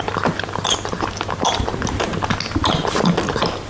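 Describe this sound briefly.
Lion cub suckling formula from a baby bottle: a run of quick, irregular sucking and mouth clicks.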